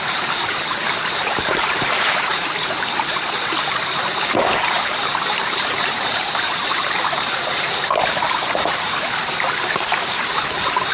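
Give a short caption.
Shallow stream trickling over rocks, with sharp clacks of stones knocked together as they are set in place in the stream bed, about a dozen at irregular intervals.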